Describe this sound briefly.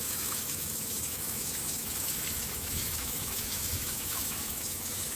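Steady spray of a water jet hitting lumps of native copper on a wire-mesh screen, washing off the residue of processing to reveal the copper.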